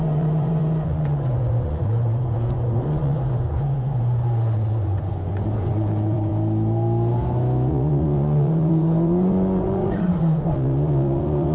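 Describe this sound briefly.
Nissan Silvia S13's engine at racing pace, heard from inside the car: the revs climb several times and fall away sharply between corners.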